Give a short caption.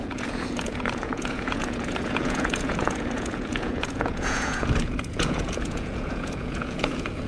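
Mountain bike rolling down a dirt and gravel forest trail.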